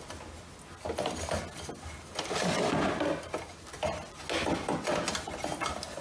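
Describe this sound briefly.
Screws being worked loose from the metal high-voltage cage of an early-1950s Arvin tube television chassis: scattered small metallic clicks and knocks.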